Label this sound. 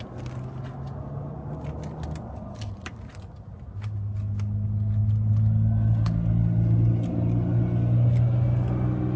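car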